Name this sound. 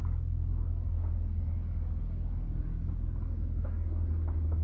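engine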